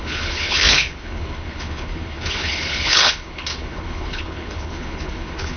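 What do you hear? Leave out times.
Ratcheting wrench tightening the cylinder head stud nuts.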